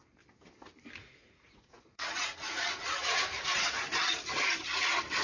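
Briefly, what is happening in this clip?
A cow being milked by hand.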